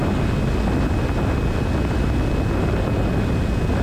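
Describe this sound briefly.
Steady cabin noise of a Cessna 172SP in flight: its Lycoming IO-360 four-cylinder engine and propeller running with airflow around the cabin.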